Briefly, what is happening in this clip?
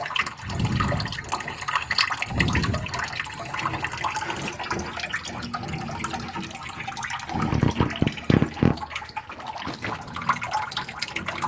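Water sloshing and trickling inside an asbestos-cement water tank as it is cleaned, with a few brief deeper swishes as the water is stirred.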